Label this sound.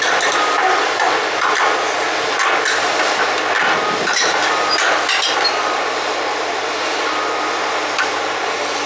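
excavator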